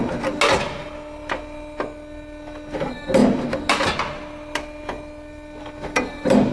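Boschert EccoLine punching machine punching slots in a copper busbar: three strokes about three seconds apart, each a short cluster of sharp metallic clacks. A steady hum runs between the strokes.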